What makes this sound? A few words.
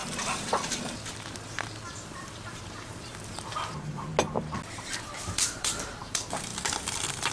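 bucket stove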